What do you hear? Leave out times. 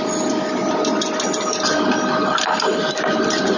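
Hand tools and steel gearbox parts clinking against the cast casing of a truck gearbox being stripped.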